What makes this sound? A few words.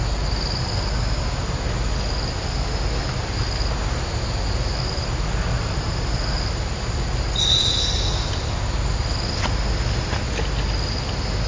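insects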